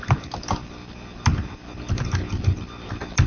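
Typing on a computer keyboard: a quick run of key clicks, with two louder keystrokes about one and a half seconds in and near the end.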